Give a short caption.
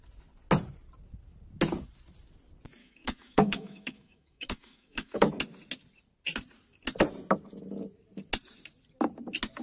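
Hammer strikes on steel wedges set in drilled holes in granite, splitting the block. Each blow is a sharp metallic clink with a brief ring.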